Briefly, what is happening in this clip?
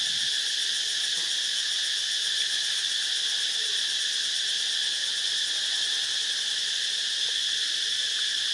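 Steady insect chorus: a continuous high-pitched buzzing drone that holds unchanged throughout.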